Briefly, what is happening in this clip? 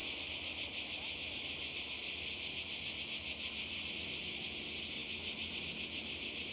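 A chorus of cicadas buzzing, a dense high-pitched drone that holds steady without a break.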